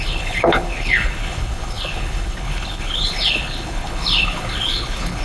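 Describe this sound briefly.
Birds calling outdoors, a run of short repeated downward-swooping chirps.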